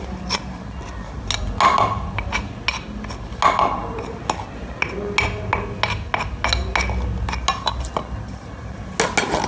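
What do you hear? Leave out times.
Wooden pestle and a metal spoon working a wooden mortar of pounded chili and garlic.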